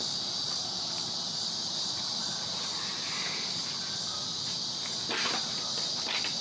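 Steady, high-pitched insect chorus with two knocks, a sharper one about five seconds in and a lighter one a second later.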